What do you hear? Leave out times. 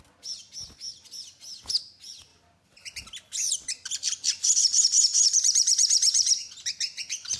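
Caged sunbird (sogon) singing.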